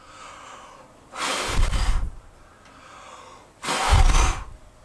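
A person blowing hard at a camera-mounted vlogging microphone with its furry windscreen on, as a simulated wind test. There are two blows, about two and a half seconds apart, each a rush of air with a deep rumble of wind buffeting the microphone.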